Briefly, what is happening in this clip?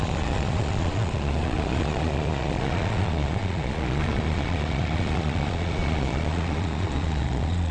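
Wind rushing and rumbling over the microphone of a 650cc sportbike at road speed, with the engine running underneath at a fairly steady pitch.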